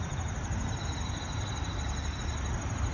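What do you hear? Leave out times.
Crickets chirping steadily in a high, pulsing trill.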